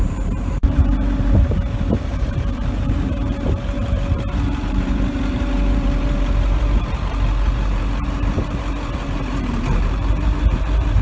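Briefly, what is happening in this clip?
1996 service truck's engine running steadily while its IMT 6016 hydraulic crane boom is swung and raised.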